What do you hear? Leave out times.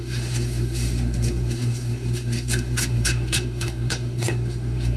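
Tarot cards being shuffled by hand.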